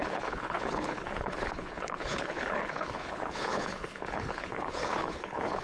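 Fat bike's wide tyres crunching and crackling over a snow-covered trail, with small knocks and rattles from the Norco fat bike as it rolls over the bumpy ground.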